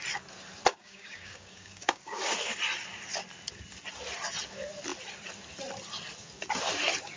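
Wet mud squelching and squishing as hands knead and squeeze it in a plastic tub, in irregular handfuls, with a few sharp clicks.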